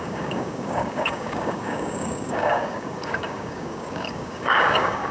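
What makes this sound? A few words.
breathing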